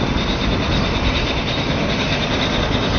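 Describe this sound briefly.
Steam wagon working up a hill road towards the microphone.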